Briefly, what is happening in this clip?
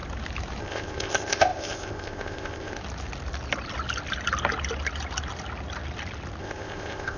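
Spring rain falling steadily with scattered drips. A few sharp clicks and knocks come through it.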